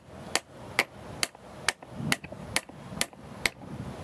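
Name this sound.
hammer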